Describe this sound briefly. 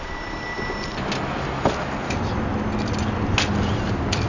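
A car engine idling, a steady low hum, with several sharp metallic clanks as an aluminium folding table is folded up.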